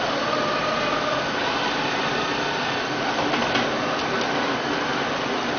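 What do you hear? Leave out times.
LL-A320 robotic vacuum cleaner running on a glass tabletop: a steady whir of its suction fan and brush motors, with a few faint ticks.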